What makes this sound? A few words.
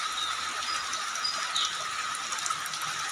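rain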